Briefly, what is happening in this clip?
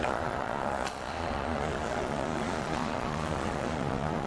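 Ice hockey arena din: a steady, loud wash of crowd and rink noise over a low hum.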